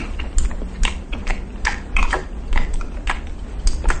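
Toothbrush scrubbing teeth in a foam-filled mouth: short, wet, clicking scrapes of the bristles, two or three a second at an uneven pace.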